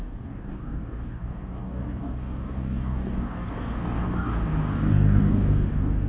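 A car driving past, its engine hum and tyre noise building to a peak about five seconds in, then fading.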